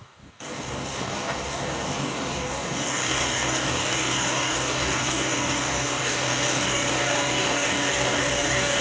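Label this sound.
excavator engine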